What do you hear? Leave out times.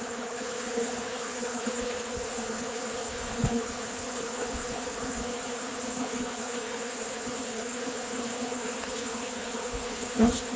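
Dense, steady buzzing of a large number of honey bees flying about in a robbing frenzy over exposed combs of crystallized honey.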